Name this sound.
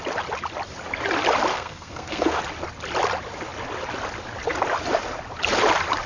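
lake waves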